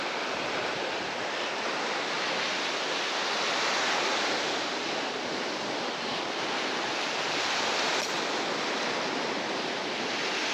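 Steady rush of surf washing onto the beach, swelling slightly about three and a half to four and a half seconds in.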